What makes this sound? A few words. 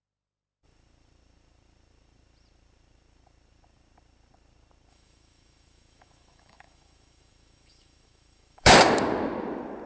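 shotgun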